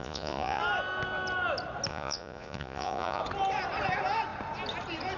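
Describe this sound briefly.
Shouted calls from players and spectators at a seven-a-side football game on a hard court.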